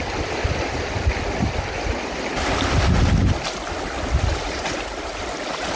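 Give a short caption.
Shallow river rushing steadily over stones.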